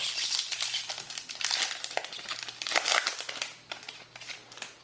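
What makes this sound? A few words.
booster pack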